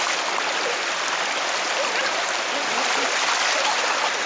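Steady rushing of flowing river water, with a couple of faint knocks of a machete on the fish about half a second in.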